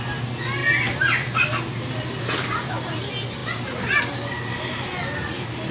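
Children's voices calling out in the background in short high-pitched bursts, with a single sharp click about halfway through and a steady low hum underneath.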